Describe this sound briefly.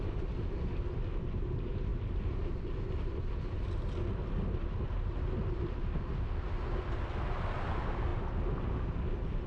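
Wind buffeting the microphone of an action camera on a moving bicycle: a steady low rumble. Road traffic swells up and fades a few times.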